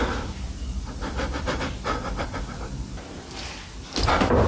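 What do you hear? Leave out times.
A person breathing hard while climbing a wooden staircase.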